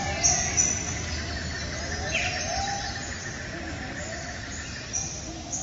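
Rainforest birds calling at dawn: a low, upturned call repeating about twice a second, short high chirps, and a falling whistle about halfway through. The whole chorus is faint and slowly fades.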